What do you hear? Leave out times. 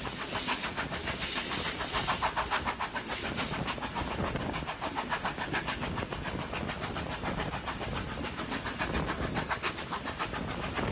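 Steam locomotive hauling the train at speed, heard from a carriage window: a rapid run of exhaust beats mixed with the carriage wheels clattering over the rails.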